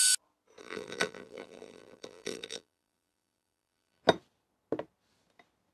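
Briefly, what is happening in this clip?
Metal lathe turning a steel bar, the tool cutting with a steady hiss.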